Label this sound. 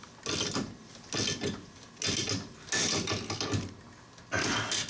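ratchet wrench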